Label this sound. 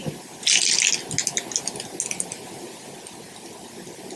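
makeup tools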